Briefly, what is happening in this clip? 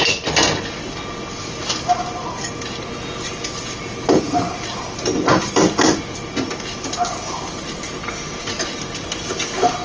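Plastic tape reels handled and fitted onto the spindles of a reel-to-reel tape deck as the tape is threaded.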